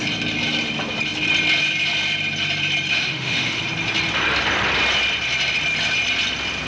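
Tower crane machinery running with a steady whine as it hoists a personnel cage; the tone changes about halfway through.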